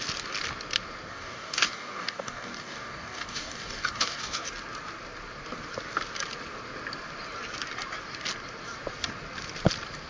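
Irregular sharp clicks and small knocks from hands working at a plastic cooler, over a steady hiss. One louder click comes near the end.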